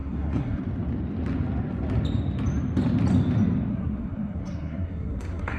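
Basketball dribbling and players' sneakers squeaking on a hardwood gym court, with a few short high squeaks around the middle, over murmuring voices in the gym.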